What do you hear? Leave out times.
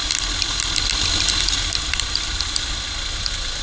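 Toyota Lucida turbodiesel heard from beneath the moving car: a steady rumble of road and wind noise with the engine's drone.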